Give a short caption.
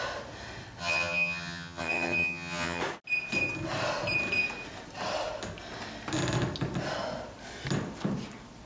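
A woman breathing hard and exhaling forcefully in irregular gasps while exercising.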